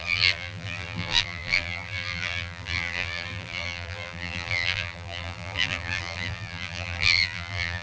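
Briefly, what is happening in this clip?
A flock of black skimmers calling: many short, overlapping calls in a dense chorus.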